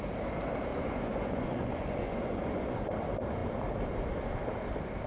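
Wind buffeting the microphone over the steady noise of passing car traffic, with two short clicks a little after three seconds in.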